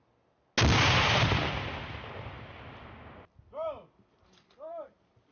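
A live fragmentation hand grenade detonating: one sharp, very loud blast with a rumble that dies away over a few seconds and cuts off abruptly. Two short calls follow about a second apart.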